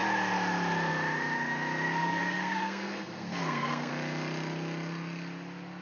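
A car engine running hard with its tyres squealing. About three seconds in, the engine note drops sharply and climbs again with a short tyre chirp, as in a gear shift under power. The sound fades out near the end.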